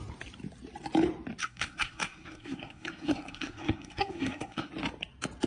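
Horse crunching and chewing a carrot, with wet lip-smacking: a quick, irregular run of crisp crunches.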